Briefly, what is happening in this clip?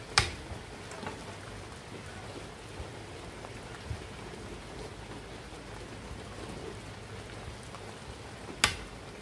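Machete blade chopping into a bamboo pole.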